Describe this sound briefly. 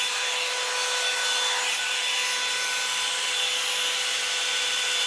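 Revlon 2-in-1 hot-air brush dryer running steadily: rushing air over a steady motor whine as it is drawn through wet hair.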